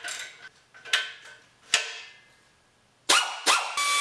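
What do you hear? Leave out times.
Hand wrench working the nuts that hold the exhaust pipe to the manifold of a Jeep CJ7 inline-six: a run of quick metal scraping and clinking strokes.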